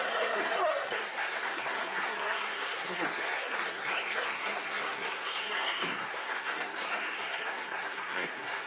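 Audience applauding steadily, with voices calling out and whooping over the clapping; the applause eases slightly near the end.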